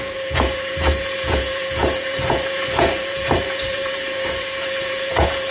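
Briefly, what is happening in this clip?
Kitchen knife slicing tomatoes on a plastic cutting board.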